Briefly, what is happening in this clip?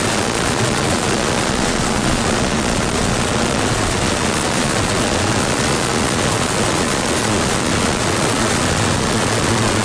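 Steady, even rush of strong storm wind over the ship's deck and the rough sea breaking below, with wind blowing across the microphone.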